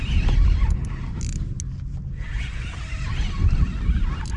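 Wind rumbling on the microphone over a steady hiss of water, with a spinning reel being wound in and a few light clicks.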